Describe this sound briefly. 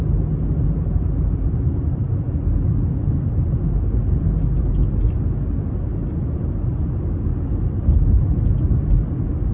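Steady low rumble of road vehicle noise, swelling a little now and then, with a few faint clicks.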